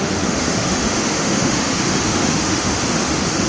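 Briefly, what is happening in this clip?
Steady rushing of fast-flowing water, a dense hiss with no tones in it, changing abruptly in level and tone several times.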